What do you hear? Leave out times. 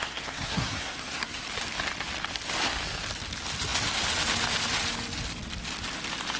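Fishing groundbait being mixed by hand: a continuous rustling, crackling noise that swells and eases.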